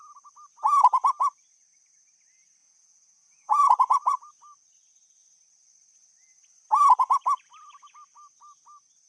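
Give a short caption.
Zebra dove (perkutut) cooing.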